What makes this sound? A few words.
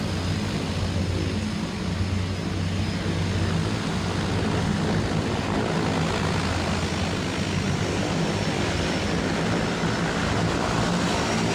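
seaplane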